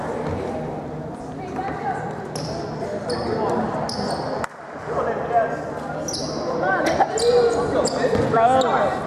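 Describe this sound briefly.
Indoor basketball game: a ball bouncing on a hardwood court, short high sneaker squeaks and overlapping shouts and chatter from players and spectators, echoing in a large gym.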